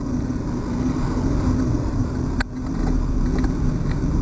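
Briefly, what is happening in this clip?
A car passing close to a bicycle, heard through the bike-mounted camera's microphone over the rumble of riding.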